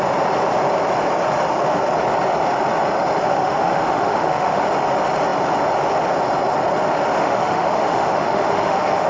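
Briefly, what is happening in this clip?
Propane burner of a small melting furnace firing steadily: a loud, even rushing noise that does not change, with the crucible of sterling silver inside held at melting heat.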